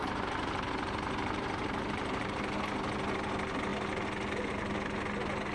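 A heavy vehicle's engine idling steadily, an even drone with a constant hum.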